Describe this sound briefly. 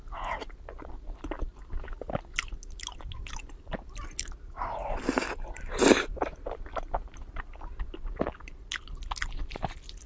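Close-miked eating: wet chewing and smacking of glazed braised pork skin.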